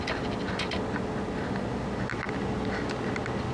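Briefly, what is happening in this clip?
Munchkin cat chattering.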